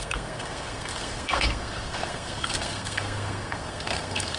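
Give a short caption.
Rice being washed by hand in a bowl of water: swishing and trickling water.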